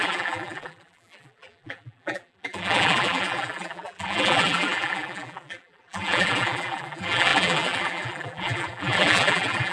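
Sewing machine stitching fabric along a blouse neckline, running in bursts of one to three seconds with short stops between. About half a second in there is a pause of roughly two seconds with a few light clicks before it runs on.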